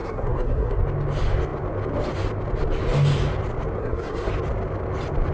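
Pen scratching on paper as words are handwritten in short strokes, over a steady low background rumble.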